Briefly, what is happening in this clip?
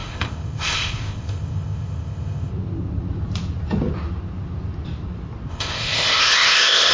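Ryobi cordless drill driving a screw into a wooden board: a few light knocks.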